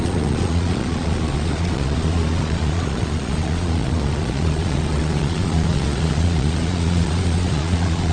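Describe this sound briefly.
A steady low engine rumble with a constant low hum.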